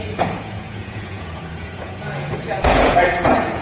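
A 20-pound medicine ball smacks the wall about half a second in. Near the three-second mark comes a much louder, heavy thud with a short echoing tail as the ball is dropped on the floor, ending the set of wall balls.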